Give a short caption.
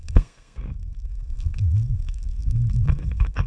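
Underwater camera audio: a steady low rumble of water moving against the camera housing.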